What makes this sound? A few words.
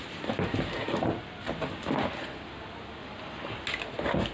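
packaging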